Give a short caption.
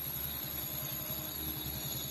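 Diesel truck engines running at low speed as heavily loaded trucks creep past at close range.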